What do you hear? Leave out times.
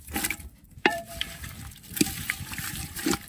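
Wooden spoon stirring sliced onions in oil in a clay pot, knocking and scraping against the pot, which rings briefly after many of the knocks.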